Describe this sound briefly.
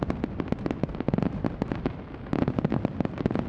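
Aerial firework shells bursting in a dense, nearly continuous barrage: many sharp bangs and crackles in quick succession, overlapping one another.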